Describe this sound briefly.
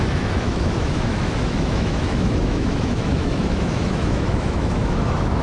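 Steady rush of wind buffeting a camera's microphone during a high-speed wingsuit flight close to a rock face.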